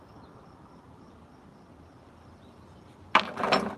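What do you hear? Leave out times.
Kitchenware being handled with oven mitts.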